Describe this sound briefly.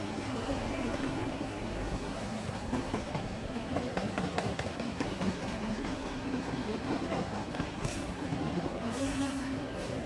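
Auto rack freight cars rolling past at close range: a loud, steady rumble of steel wheels on rail with clickety-clack over the joints. A steady droning tone runs underneath, and a few sharp metallic clanks or squeals come through now and then.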